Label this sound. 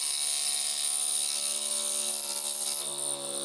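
milling spindle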